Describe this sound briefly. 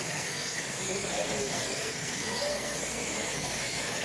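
Electric motors of wing slot cars whining high as the cars lap the track, each whine rising and falling, again and again, over a steady hiss and background chatter.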